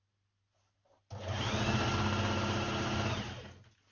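Singer electric sewing machine stitching through two layers of fabric. It starts suddenly about a second in, runs steadily at speed for about two seconds, then slows and stops near the end.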